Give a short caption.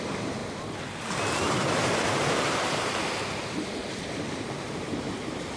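Small Gulf of Mexico waves washing up on a sandy beach.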